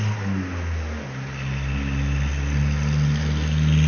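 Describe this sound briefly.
Small tractor's swapped-in 1.4 litre VW Polo diesel engine pulling a loaded log trailer as it drives past.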